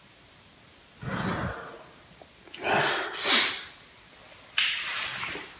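A man's heavy, ragged breathing: a few quiet breaths in and out, then a sharp, sudden gasp about five seconds in.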